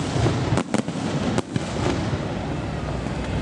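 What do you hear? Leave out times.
Aerial fireworks display.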